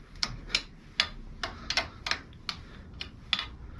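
Half-inch wrench tightening the nut on a motorcycle mirror stem: a string of sharp metal clicks, about two or three a second, unevenly spaced.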